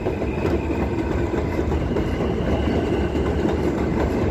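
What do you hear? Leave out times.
New York City subway train running on elevated track.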